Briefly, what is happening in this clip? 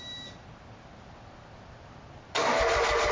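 A dune buggy's engine being started.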